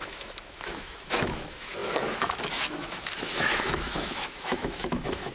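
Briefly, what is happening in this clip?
Scattered wooden-sounding knocks and thumps as a paddler boards a Swift Keewaydin 15 solo pack canoe from a rocky shore: boots, gear and paddle bumping against the hull.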